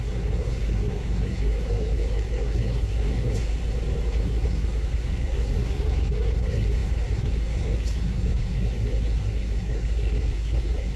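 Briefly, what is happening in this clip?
KAI CC 201 diesel-electric locomotive approaching slowly, its engine running with a low, steady hum that grows louder as it draws near.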